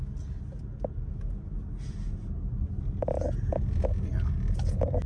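Low, steady rumble of road and engine noise inside a moving car's cabin. A few short clicks or knocks sound over it, one about a second in and several in the second half.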